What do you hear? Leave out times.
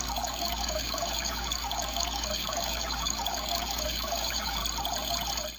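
A few plastic clicks as the toy coffee maker's on/off button is pressed.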